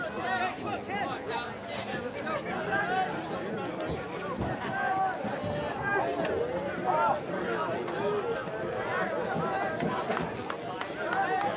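Background chatter of several overlapping voices in the stands at a baseball game, with no words clear.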